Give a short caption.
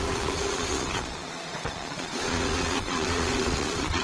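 Drill press running as it bores a steel bracket, with faint steady tones that come and go as the bit cuts.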